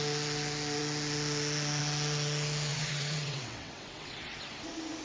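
Electric orbital sander with dust-extraction hose running steadily with a hum and a hiss as it scuff-sands the first coat of paint on a dresser top. About three seconds in it is switched off and winds down. About a second later a different steady hum starts.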